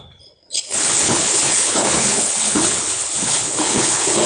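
A brief knock, then plastic shopping bag rustling and crinkling loudly and irregularly as items are rummaged out of it, stopping abruptly near the end.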